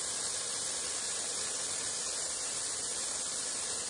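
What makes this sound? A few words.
jet engine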